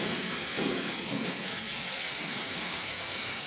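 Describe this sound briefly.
A steady high hiss.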